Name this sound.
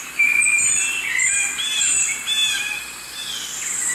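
bird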